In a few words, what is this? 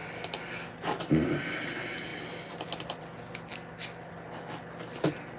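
typing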